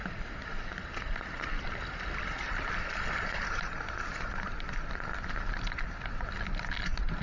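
Footsteps crunching on a wet, stony path in light rain, with water running over rocks: a steady hiss with many small sharp clicks.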